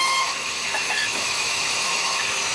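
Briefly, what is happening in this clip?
Takeda CSHP-70A high-speed circular saw cutting two steel pipes at a time.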